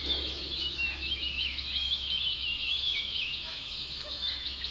綠屋民宿, Nantou County - Early morning
Crowing sounds, Bird calls, at the Hostel